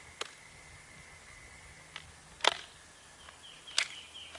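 ArmaLite AR-7 .22 rifle's action being worked by hand to clear a jammed round: five sharp metallic clicks and clacks of the bolt and charging handle, spread irregularly, the loudest about halfway through.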